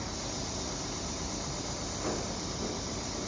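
Steady high hiss with no clear source; it grows slightly louder just after the start, and something faint and brief passes about two seconds in.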